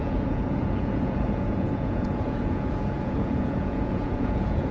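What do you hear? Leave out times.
Passenger train carriage in motion, heard from inside: a steady rumble of the train running along the track, with a faint steady high tone over it.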